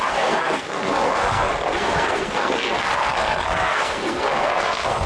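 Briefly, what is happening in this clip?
Skis sliding over packed snow, a steady rough hiss that rises and falls in level, with wind buffeting the microphone.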